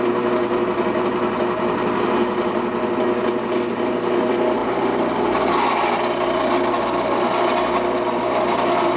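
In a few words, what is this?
drill press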